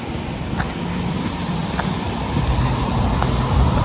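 Low rumble of a motor vehicle engine, growing louder toward the end, over outdoor background noise, with a few faint ticks about a second apart.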